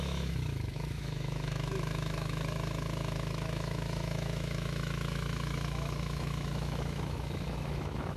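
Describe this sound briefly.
Motorcycle engine of a Philippine tricycle (motorcycle with sidecar) running steadily under way.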